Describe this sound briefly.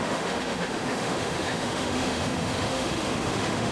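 Freight train of loaded tank cars and covered hoppers rolling past at about 34 mph: steel wheels clicking over the rails under a steady rumble and rattle of the cars.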